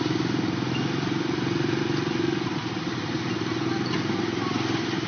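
A small engine running steadily with a low, pulsing drone, easing slightly about halfway through.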